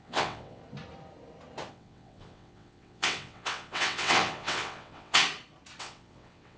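Fingertips dabbing and scuffing against a canvas: short scraping sounds, a few spread out and then a quick run of them about halfway through.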